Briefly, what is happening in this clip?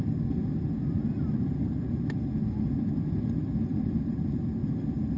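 Steady low roar inside a jet airliner's cabin in flight: engine and airflow noise from a seat over the wing, unchanging throughout.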